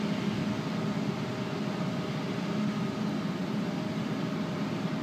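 Steady mechanical hum with a faint constant drone and background hiss, unchanging throughout.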